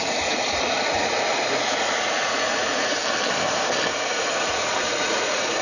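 Old vacuum cleaner running at full suction, a loud steady rush of air and motor through a clear cyclone separator attachment fitted into its hose, with torn paper scraps whirling inside the cyclone.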